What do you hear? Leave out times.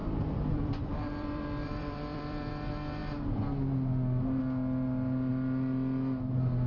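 Inside the cabin of an E46 BMW M3 race car at speed: its S54 straight-six engine runs loud under load. The revs climb steadily and drop sharply several times as it changes gear.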